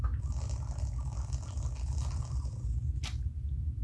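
Sipping water through a Cirkul bottle's mouthpiece and flavor cartridge: a faint airy sucking hiss for about three seconds, then a short click.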